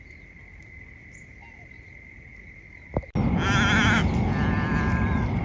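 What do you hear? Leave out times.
Black swans calling.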